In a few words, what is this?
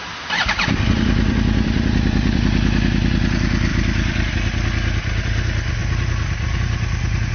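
motorcycle engine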